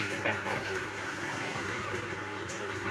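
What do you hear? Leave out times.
Steady electric hum of a paper plate and bowl making machine, with a few light clicks and rattles of foil bowls and plates being handled.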